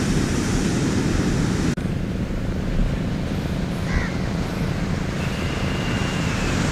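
Sea surf breaking on a beach, a steady rushing noise with wind rumbling on the microphone; a brief dropout about two seconds in.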